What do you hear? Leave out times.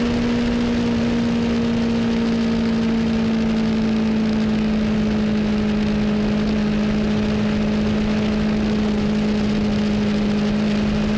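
Wind rushing over a motorcycle-mounted camera at highway speed.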